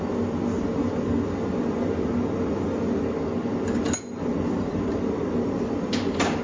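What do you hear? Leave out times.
Hand hammer striking red-hot steel on an anvil as an old ball peen hammer head is forged into a hatchet.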